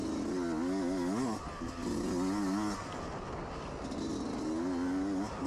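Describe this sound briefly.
Yamaha YZ125X two-stroke dirt bike engine revving up and dropping back again and again as the rider accelerates, shifts and rolls off between sections of the course.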